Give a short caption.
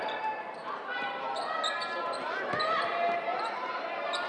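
Basketball bouncing on a hardwood gym floor, with voices echoing in the gymnasium.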